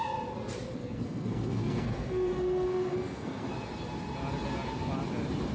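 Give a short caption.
Rajdhani Express rushing through a station at speed.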